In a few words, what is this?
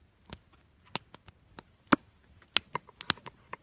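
wood carving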